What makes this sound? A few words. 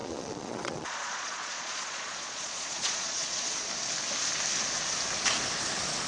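trolleybus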